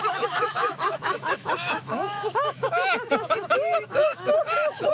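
Several people laughing together in a laughter-yoga exercise: overlapping bursts of deliberate, hearty laughter.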